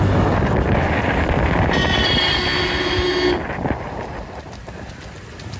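A vehicle horn sounds once, held for about a second and a half starting about one and a half seconds in, over a rumble of engine and road noise that fades away in the second half.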